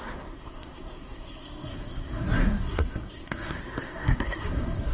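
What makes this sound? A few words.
ambience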